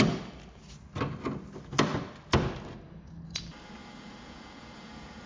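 Hand tools knocking and scraping against the body panel of a Ford XE Falcon while old body filler is worked out, about four sharp knocks in the first two and a half seconds. About three and a half seconds in, a steady hiss with a faint hum takes over.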